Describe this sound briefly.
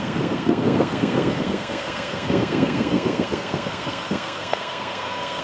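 The truck's International DT466 diesel engine runs to power the crane while the boom is worked.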